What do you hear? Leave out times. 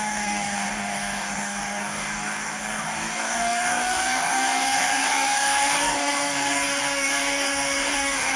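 Sport motorcycle engine heard from an onboard camera at speed.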